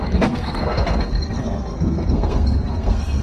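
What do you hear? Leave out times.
Metre-gauge passenger train running, heard from the coach window: a steady low rumble with the wheels clicking and knocking over the rails at uneven intervals.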